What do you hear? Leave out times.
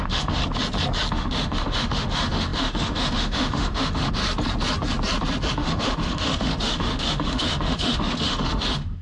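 Hand saw cutting through an oriented strand board (OSB) panel in fast, even back-and-forth strokes.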